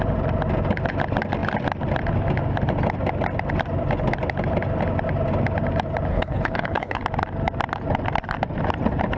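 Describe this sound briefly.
Go-kart engine running steadily under way.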